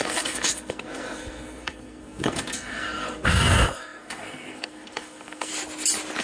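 A short puff of breath blowing out a jar candle, about halfway through, with a few light knocks around it.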